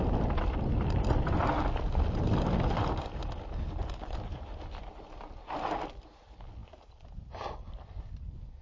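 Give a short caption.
Mountain bike descending a gravel track: tyres rolling over loose stones and wind buffeting the handlebar-mounted microphone, a loud steady rumble.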